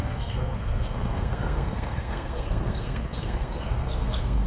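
Small birds chirping: many short, quick calls, each sliding down in pitch, over a steady low outdoor rumble and a high steady hiss.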